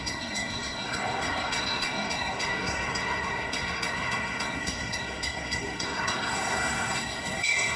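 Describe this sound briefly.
Horn of an approaching Metra commuter train's cab car sounding six blasts, most of them long and a few short, with rail noise underneath.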